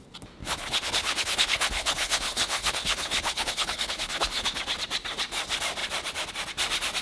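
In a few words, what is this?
paintbrush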